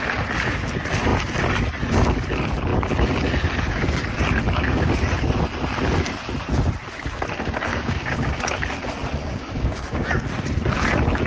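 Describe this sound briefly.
Wind buffeting the microphone and knobby tyres rolling over a dirt trail as a Kona Process full-suspension mountain bike is ridden fast downhill.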